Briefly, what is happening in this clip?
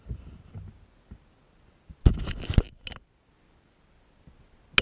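Handling noise on a body-worn camera: clothing and hands rubbing and bumping near the microphone.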